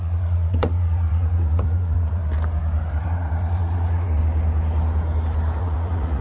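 Motorhome's 7.3L V8 engine idling with a steady low rumble, with a sharp click about half a second in as the side entry door is opened.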